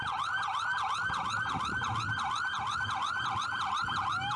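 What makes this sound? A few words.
siren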